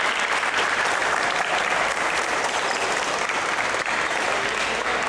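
Crowd clapping steadily: dense, sustained applause from many hands.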